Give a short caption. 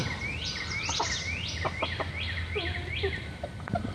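A songbird sings a run of about nine quick, repeated high chirping notes, with soft low clucking from chickens and a few short knocks.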